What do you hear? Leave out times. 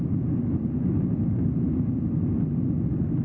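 Steady engine and airflow noise inside the cabin of a Boeing 747 in its climb after take-off: an even, low-heavy noise that does not change.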